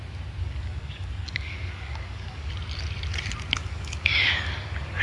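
Light wind buffeting the microphone as a steady low rumble, with faint scattered bird chirps. A short, louder soft rush comes about four and a half seconds in.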